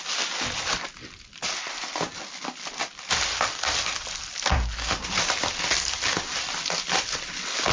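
Plastic bubble wrap crinkling and rustling as it is handled and unwrapped from a package, with a short pause about one and a half seconds in.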